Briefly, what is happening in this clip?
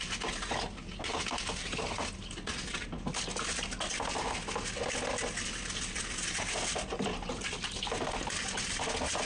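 A plastic Lasko fan blade being hand-washed in a plastic tub of water: irregular splashing, sloshing and rubbing, with light clicks and knocks of the plastic.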